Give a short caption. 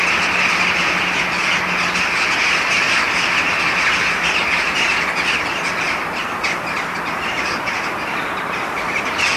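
A large flock of jackdaws calling together as they gather to roost, a dense unbroken chatter of many overlapping calls.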